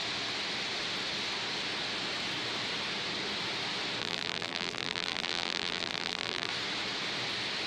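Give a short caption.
Y81-160Z hydraulic scrap-metal baler running: a loud, steady, even hiss that does not change.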